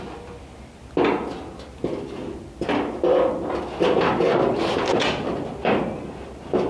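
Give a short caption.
Steel Model A door and its new reproduction skin being worked into the hinges and door opening by hand: a run of irregular sheet-metal clanks, knocks and scrapes.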